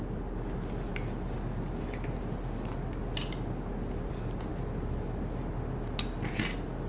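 Black iron pipe fittings handled and turned in the hands, giving a few light metallic clinks and clicks, the sharpest near the middle and two more near the end, over a steady low room hum.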